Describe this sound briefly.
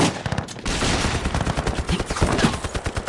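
Heavy gunfire.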